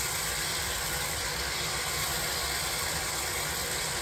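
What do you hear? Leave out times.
Steam shovel's steam engine working hard, a steady mechanical rushing noise that does not let up, while it throws sparks from its stack.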